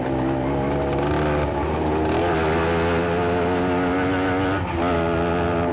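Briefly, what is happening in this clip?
Tomos two-stroke moped engine running while riding.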